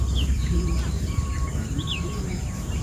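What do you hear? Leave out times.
Looped outdoor ambience of birds chirping over a low hum and a steady pulsing insect-like chirr.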